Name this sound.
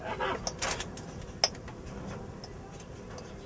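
clicks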